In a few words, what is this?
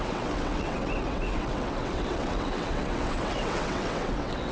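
waves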